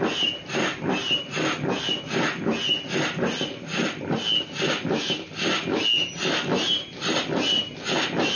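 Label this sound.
foot pump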